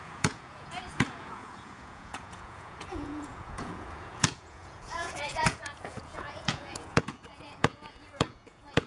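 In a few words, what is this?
basketball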